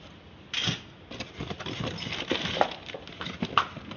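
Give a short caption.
A cardboard shipping box being handled and torn open by hand: irregular rustling, scraping and tearing of cardboard and packing tape, with plastic wrapping crinkling.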